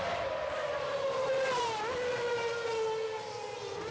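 2008 McLaren MP4-23 Formula One car's Mercedes 2.4-litre V8 engine running hard down the street. It gives one long, loud note whose pitch slowly falls, with a brief dip and recovery about halfway through.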